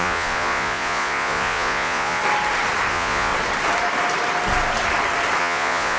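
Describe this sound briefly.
Audience applauding: near silence.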